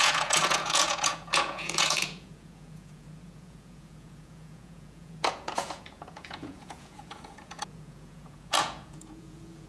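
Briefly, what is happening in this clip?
Handling sounds from a plastic toy chocolate-coin making kit (MegaHouse Choco de Coin) worked by hand: foil-wrapped chocolate coins rustled, pressed and lifted out of the plastic mold.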